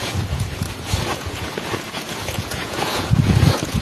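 Canvas tent door flap and its cord ties being handled and tugged: irregular soft rustles and dull thumps, louder near the end.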